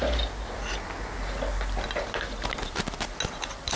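Light, irregular clicks of thin wooden pieces threaded on a wire knocking against each other as the stack is worked loose from a vise. The clicks come mostly in the second half, over a low steady hum.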